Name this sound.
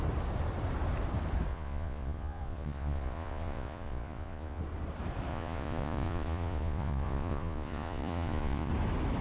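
ocean waves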